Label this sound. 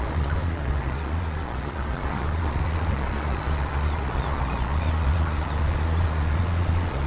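jet airliner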